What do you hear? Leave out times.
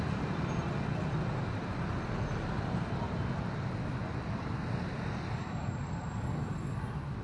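Heavy road traffic: a steady rumble of passing cars and engines.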